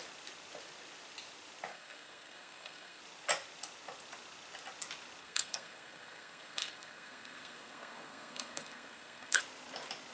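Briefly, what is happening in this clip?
Light metallic clicks and clinks of steel M8 nuts and washers being handled and fitted onto a threaded rod. Single scattered ticks.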